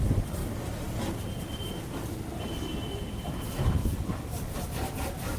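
Pressure-washer spray hissing against a lifted car's underbody, over the steady drone of the washing machinery, with a faint thin whistle in places.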